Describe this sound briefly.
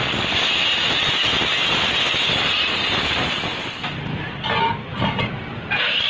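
Angle grinder with an abrasive disc cutting through steel plate, a steady high grinding hiss.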